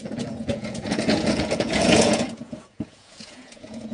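A fast mechanical rattle, like a small machine running, for about two seconds; it is loudest just past the middle and stops sharply about three seconds in.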